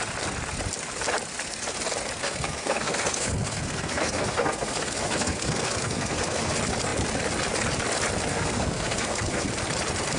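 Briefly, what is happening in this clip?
Mountain bike riding down a rough dirt trail: a continuous rush of tyre and wind noise with many small knocks and rattles as the bike jolts over stones and roots.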